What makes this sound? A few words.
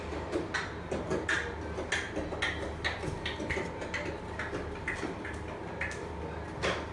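ping-pong ball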